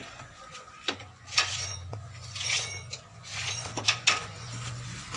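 Hand tools clinking and knocking against metal on the underside of a van, a series of sharp clicks spread over the few seconds, over a steady low hum that gets louder about half a second in.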